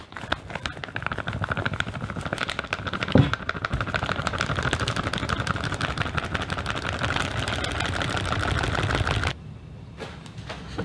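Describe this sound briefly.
Quick, regular light taps and clicks, ending in a single knock.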